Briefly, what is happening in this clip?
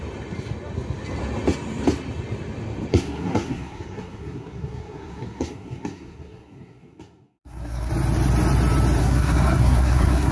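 HO-scale model train running on its track, the wheels clicking rapidly over rail joints and fading out.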